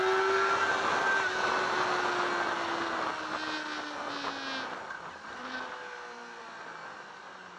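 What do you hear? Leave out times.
Yamaha R6 inline-four engine on track, heard from a camera on the bike.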